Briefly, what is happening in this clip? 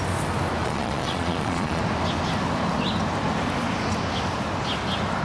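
Outdoor background.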